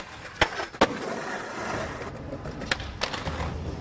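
Skateboard on concrete: about half a second in, two sharp board cracks in quick succession, then the wheels rolling, with a few lighter clacks of the board near the end.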